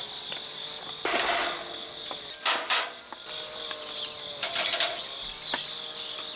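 Steady chorus of crickets and other insects chirring in the woods, a high continuous trill, with a few faint clicks and brief rustles over it.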